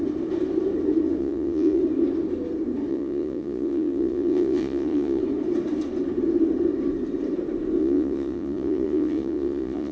Pigeons, R.Delbekestraat Zoersel, KLANKLANDSCHAP#3 (BAS)
Zoersel, Belgium